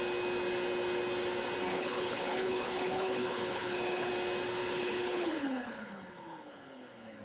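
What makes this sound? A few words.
shop vac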